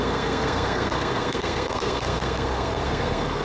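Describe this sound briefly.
Steady outdoor hubbub of spectators at a kabaddi court.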